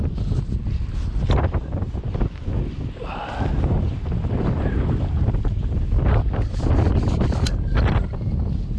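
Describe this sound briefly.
Wind buffeting the microphone in gusts, with surf breaking in the background and a few short knocks from handling the gear.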